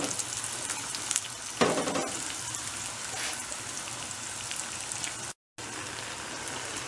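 Katmer pastry dough frying in hot oil in a stainless steel pan: a steady high sizzle. There is a single knock about one and a half seconds in, and the sound cuts out for a moment shortly before the end.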